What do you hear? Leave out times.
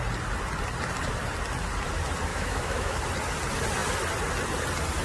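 Steady low rumble with an even hiss above it, an unbroken outdoor background noise like distant road traffic.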